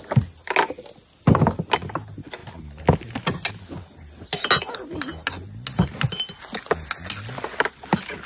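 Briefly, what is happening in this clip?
Insects in the grass chirring steadily at a high pitch, with scattered clinks and knocks of a metal spoon and glass canning jars as tomatoes are packed and pushed down into the jars.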